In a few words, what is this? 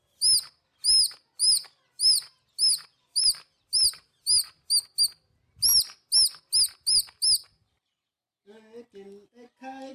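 squeaky toy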